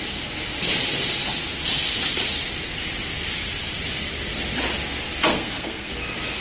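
Automatic packaging-line machinery for ceiling boards running with a steady low hum. About half a second in there are two stretches of hiss, and a sharp metallic clank comes about five seconds in.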